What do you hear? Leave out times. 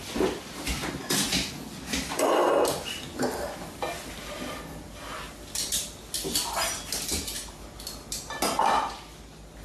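Kitchen clatter of a cooking pot and metal tongs: scattered clinks and knocks of metal on metal.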